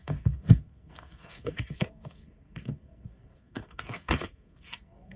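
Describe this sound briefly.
Tarot cards being dealt and laid down on a tabletop one after another: an irregular run of light snaps and taps, with short sliding swishes of card over card and table.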